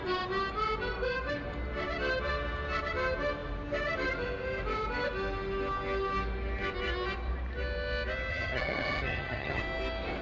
Altstadt, Bremen, Deutschland - bremen, in front of st.petri dom
At he square in front of the St. petri Dom. The sound of an accordeon player who sits in front of the cathedral stairways. In the distance the sound of metal pipes handled by construction workers on the market place.
soundmap d - social ambiences and topographic field recordings
Bremen, Germany, 13 June